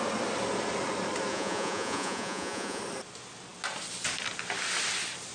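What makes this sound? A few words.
machinery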